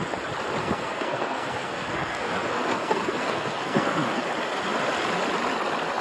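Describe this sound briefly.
River water rushing and splashing over rocks in shallow rapids close beside a bamboo raft, a steady, even rush.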